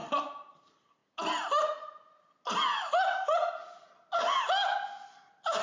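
A man wailing in five loud, high-pitched cries in a row, each starting sharply and trailing off.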